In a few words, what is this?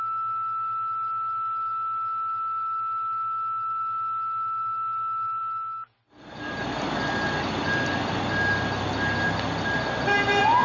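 fire truck siren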